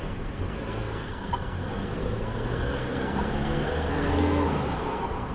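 A motor vehicle driving past on the street, its engine hum and tyre noise growing to its loudest about three and a half seconds in, then fading.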